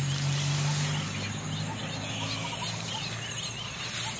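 Rural outdoor ambience: faint bird chirps over a steady low hum that fades out after the first second or two.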